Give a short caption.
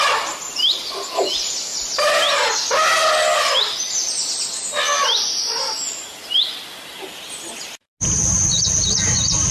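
Wild birds chirping with many quick, high chirps.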